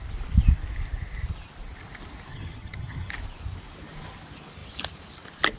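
Outdoor ambience of small high chirps from birds or insects, with a few sharp clicks from a spinning rod and reel being handled.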